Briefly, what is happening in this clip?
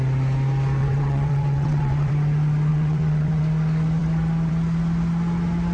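A Toyota Celica's 1.8-litre four-cylinder engine heard from inside the cabin while driving.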